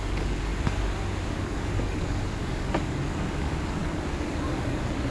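Wind buffeting the microphone: a steady low rumble under a constant hiss, with a couple of faint clicks about one and three seconds in.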